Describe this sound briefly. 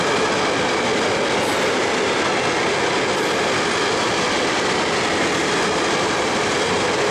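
Freight train's container and tank wagons rolling past close by.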